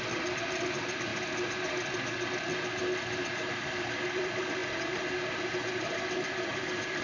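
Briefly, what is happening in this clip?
MakerBot Replicator 2 3D printer running as it prints, its extruder head buzzing as it moves around, with a steady whine through the noise.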